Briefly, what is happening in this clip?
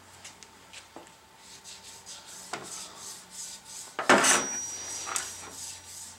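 Lathe saddle being shifted on its oiled cast-iron bed ways: irregular metal rubbing and scraping with scattered clicks.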